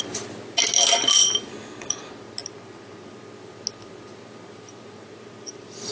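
Bamboo double-pointed knitting needles and a yarn needle clicking and knocking together in a short cluster about a second in, as stitches are slipped onto the yarn needle, followed by a few faint single ticks.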